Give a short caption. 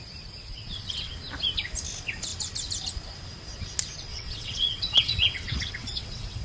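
Small birds chirping, with short calls and quick trills in bursts, over a steady high insect drone. A few scattered soft knocks.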